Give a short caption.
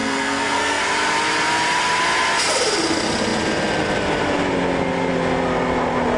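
Nissan R32 Skyline's turbocharged RB20DET straight-six at racing speed, its revs rising and falling through corners and straights.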